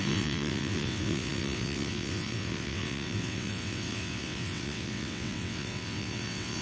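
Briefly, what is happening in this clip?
Freight train of covered hopper cars rolling steadily past, its steel wheels rumbling and clattering on the rails.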